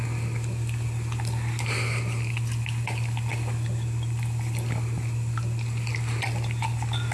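Shetland sheepdog eating soft food from a hand: faint wet chewing and mouth clicks, with a couple of sharper clicks about two and a half seconds in and near the end, over a steady low hum.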